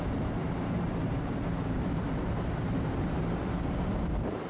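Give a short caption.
Steady low drone of a large car ferry's engines and machinery, heard on the open deck with wind rushing over the microphone.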